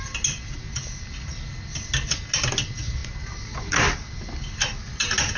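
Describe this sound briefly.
Irregular sharp metallic clicks and taps of hand tools working on the copper discharge pipe of a refrigerator compressor while it is cut loose, about nine or ten in all.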